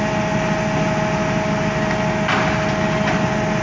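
Compactor garbage truck idling with a steady, even hum, and one short sharp knock about two and a half seconds in, with a fainter one just after, from a broom and dustpan sweeping up broken glass.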